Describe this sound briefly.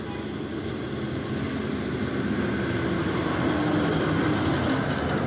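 A motor vehicle running.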